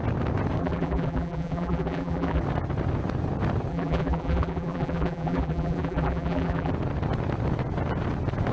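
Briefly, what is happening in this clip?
Steady wind rush buffeting a helmet-mounted action camera's microphone as a SYM Maxsym TL 508 maxi-scooter is ridden at an even speed, with engine and road noise blended in underneath.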